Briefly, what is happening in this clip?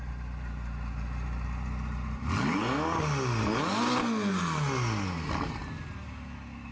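Supercar engines revving hard in several short clips in a row, the pitch climbing and falling through the gears.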